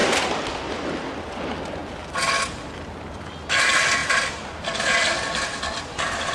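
Camcorder zoom motor whirring in several short stop-start bursts, after a sudden burst of noise at the start that fades over about a second.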